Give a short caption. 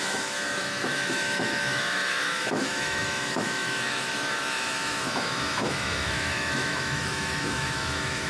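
Andis Pro Grade Endurance detachable-blade dog clipper running with a steady electric hum as it is worked through a dog's coat. A few short sharp knocks occur over the top of it.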